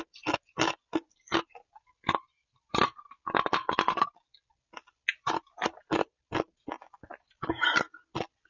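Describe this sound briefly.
Hard ice cubes being bitten and chewed, close-miked.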